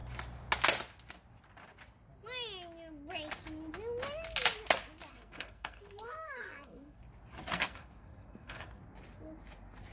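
Scattered sharp wooden cracks and knocks from a freshly lit garden bonfire of wood planks and egg trays, with planks being handled beside it; the loudest come about half a second in and about four and a half seconds in. A child's high voice calls out twice in long sliding tones without words.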